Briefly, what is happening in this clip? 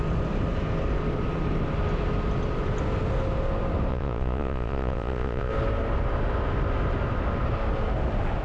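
Yamaha NMAX scooter's single-cylinder engine running under way with steady wind rush on the camera, its pitch holding with small rises and dips as the speed climbs.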